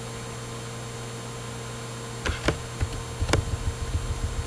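Steady electrical hum, joined about halfway through by a run of computer keyboard key clicks: a few separate taps, then quick repeated presses, as the cursor is stepped back along a command line.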